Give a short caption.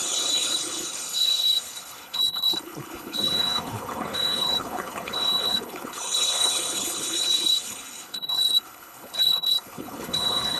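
Scuba regulator breathing.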